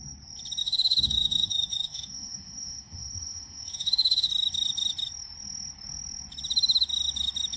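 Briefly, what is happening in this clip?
Night insects chirping: a continuous high-pitched trill.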